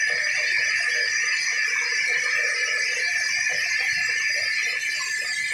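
Sawmill band saw running and cutting through a teak slab: a steady high-pitched hiss and whine from the blade in the wood.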